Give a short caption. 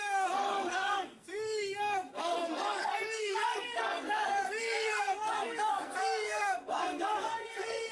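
A crowd of protesters shouting slogans together in loud, repeated phrases.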